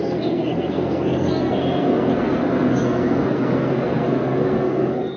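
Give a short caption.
John Deere utility tractor's diesel engine running steadily as it moves a wooden box blind on its front loader, with songbirds chirping over it.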